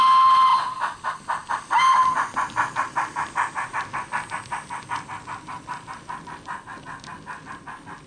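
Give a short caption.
Steam locomotive sound from a DCC sound decoder in a model steam tank engine, playing through its small on-board speaker: steady rhythmic chuffing as it runs.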